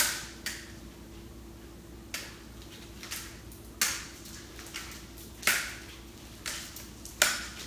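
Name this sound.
crutches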